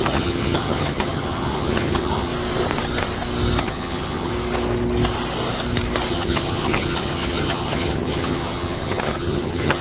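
Aerosol spray-paint can hissing steadily as paint is sprayed onto a car body panel, with short breaks between passes about four and a half seconds in and near the end.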